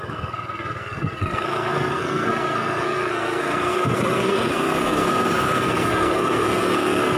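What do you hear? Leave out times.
Motorcycle engine running steadily while riding, over wind and road rush.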